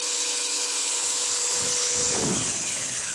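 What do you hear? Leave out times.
Power drill spinning a rotary brush on a fiberglass rod inside a metal dryer vent pipe, its motor whining steadily as the brush scrubs the pipe.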